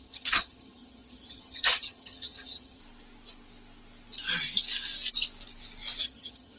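A Styrofoam packing box being handled and pried open: short scraping rubs about a second and one and a half seconds in, then a longer spell of rubbing with a sharp click around the middle, over a steady low hum.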